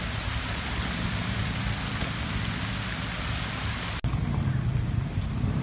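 Water running over rock ledges, a steady hiss, with engines running low underneath. About four seconds in, it cuts abruptly to a louder, lower vehicle engine running as it drives into a muddy pond.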